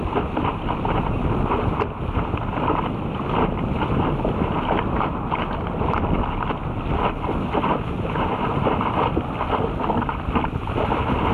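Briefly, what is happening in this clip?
Wind buffeting the microphone over the rush and splash of bow spray from a Topper Topaz dinghy moving at about 12 km/h through choppy water, with many small crackles.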